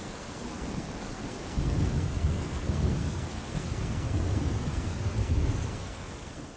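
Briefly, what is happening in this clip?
Thunderstorm.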